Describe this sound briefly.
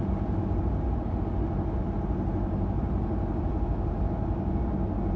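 Car cruising at highway speed, heard from inside the cabin: a steady, unchanging drone of engine and road noise.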